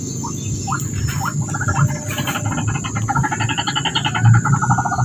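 White-breasted waterhen (ruak-ruak) calling: a few short rising notes, then from about two seconds in a fast string of repeated notes that grows somewhat louder.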